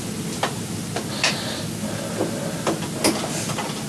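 Scissors working at a jammed bathroom door latch, giving faint, irregular metallic clicks and taps, about half a dozen, the sharpest at about one and a half seconds and three and a quarter seconds in.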